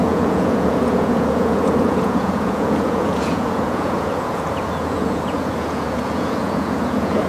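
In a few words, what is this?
insect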